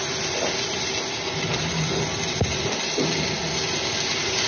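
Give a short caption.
Stick (arc) welding on a steel truck wheel rim: the arc crackles and sizzles steadily, with a few sharp clicks.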